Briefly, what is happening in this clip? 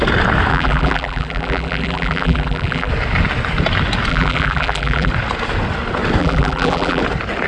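Mountain bike riding over rocky dirt singletrack: knobby tyres crunching over gravel and rocks, with rattles and clatter from the bike, under wind rushing on the microphone.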